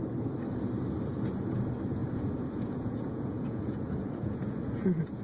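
Steady road and engine noise heard inside a moving car. About four and a half seconds in, a brief louder sound falls in pitch.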